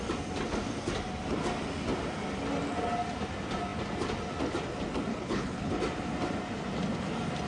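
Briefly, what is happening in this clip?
Railway passenger coaches rolling past close by, their wheels clattering over the rail joints, with a thin steady high squeal coming and going.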